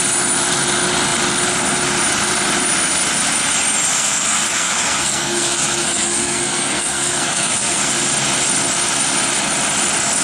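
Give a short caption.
Twin-turbine Agusta A109 air-ambulance helicopter running on the ground with its rotors turning: a loud, steady rotor and engine roar under a high turbine whine.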